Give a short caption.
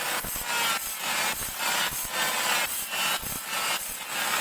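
Bandsaw blade teeth being sharpened one by one against a motor-driven spinning disc.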